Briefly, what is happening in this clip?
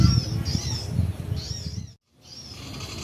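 Small birds chirping: high, arched chirps repeating over and over above a low rumble.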